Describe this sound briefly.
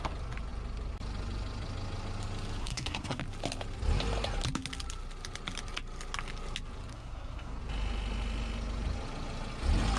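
A car's tyres rolling slowly over plastic objects on asphalt, crushing them in clusters of sharp cracks and crunches over a steady low engine hum. The things crushed include a boxed calculator, disposable plastic razors and small plastic toy animals.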